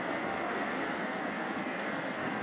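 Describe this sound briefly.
Sandafossen waterfall on the Gaula river, a steady rush of falling white water.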